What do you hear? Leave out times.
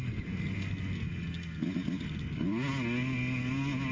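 Kawasaki KX motocross bike engine revving hard and dropping back again and again as the rider accelerates, shifts and rolls off around the track.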